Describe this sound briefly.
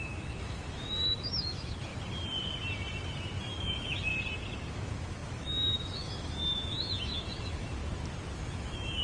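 Savanna ambience.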